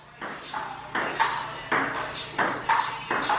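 Table tennis rally: a ping pong ball clicking back and forth off paddles and the table, a quick run of sharp ticks at about three a second.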